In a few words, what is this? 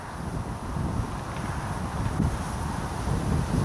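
wind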